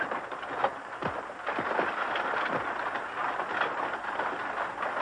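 A steady rumbling, rattling noise with scattered knocks and a few short creaks.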